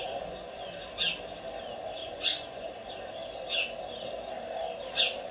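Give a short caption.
Male house sparrow chirping over and over.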